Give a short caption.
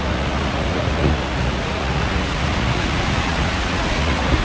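Steady rushing, hissing noise inside a trapdoor water slide's launch capsule.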